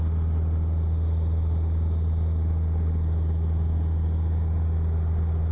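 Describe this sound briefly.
Steady drone of a light aircraft's engine and propeller heard inside the cabin in cruise, strongest in its low tones.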